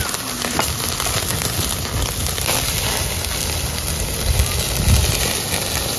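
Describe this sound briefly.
Meat sizzling on a wire grill over a charcoal fire: a steady hiss with scattered crackling pops.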